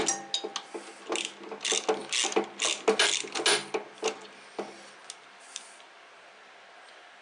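Ratchet wrench clicking in a quick, irregular run of short strokes on a nut in a snow thrower's drive assembly, stopping about five and a half seconds in.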